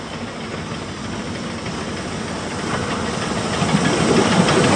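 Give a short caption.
Narrow-gauge steam locomotive.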